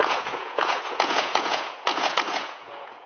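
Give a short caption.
Handgun fired in quick succession during an IPSC course of fire, the shots echoing briefly.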